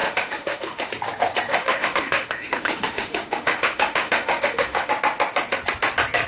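Five eggs being beaten by hand with a metal utensil in a stainless steel bowl: a fast, even clinking of metal on metal, about six or seven strokes a second.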